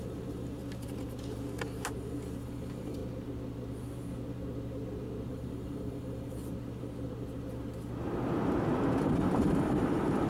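Inside a car's cabin: a steady low engine hum while the car idles in traffic, with a single sharp click about one and a half seconds in. About seven and a half seconds in this changes to the louder rumble of the car driving, with road and tyre noise.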